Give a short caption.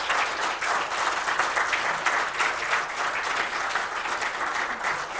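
Audience applauding.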